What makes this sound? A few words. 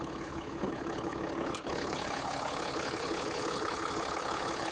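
diesel engine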